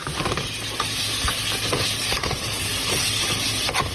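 Ground beef sizzling as it browns in a pot, stirred and broken up with a metal spoon that knocks and scrapes against the pan a few times.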